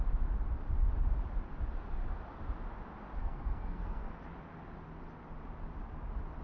Redheugh Bridge/Scotswood Rd, Newcastle upon Tyne, UK - Redheugh Bridge/Scotswood Road, Newcastle upon Tyne
Redheugh Bridge/Scotswood Road.
6 May 2017